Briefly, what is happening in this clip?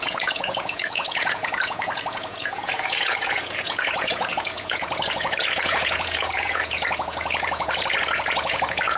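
Water trickling and bubbling steadily, with many small drips and splashes.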